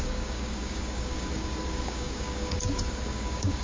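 A few faint computer keyboard keystrokes, one at the start and a couple near the end, over a faint steady hum.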